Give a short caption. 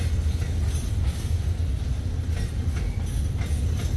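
Container freight train's flatcars rolling past steadily: a heavy low rumble with scattered clicks of the wheels over the rail joints.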